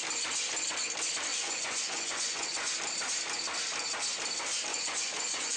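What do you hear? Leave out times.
N-6 wire nail making machine running at speed, a loud, steady, rapid metallic clatter of its repeated strokes as it cuts and heads nails from wire.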